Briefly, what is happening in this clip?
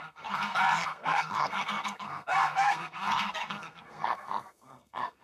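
A flock of domestic white geese honking.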